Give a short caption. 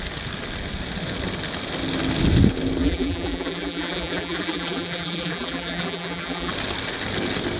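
Tri-ang Hornby model diesel shunter and its train running on model railway track, heard from a wagon riding behind it. A steady whirring and rattling of the small electric motor and wheels on the rails, with a few sharper clicks.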